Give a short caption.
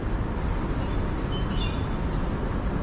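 Steady traffic and road noise of a car driving through city streets.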